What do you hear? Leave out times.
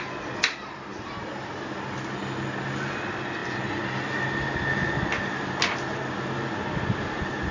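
A steady low mechanical hum, like a kitchen fan running, with a few sharp taps of a knife on a wooden chopping board.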